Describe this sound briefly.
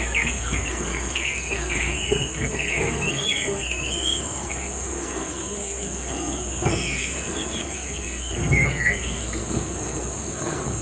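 Steady, high-pitched insect drone.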